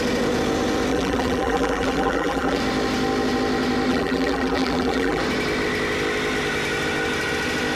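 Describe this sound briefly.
Yamaha 5 hp air-cooled outboard motor running steadily out of water on a test stand.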